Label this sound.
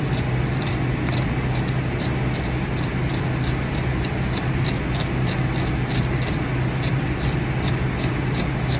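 wood carving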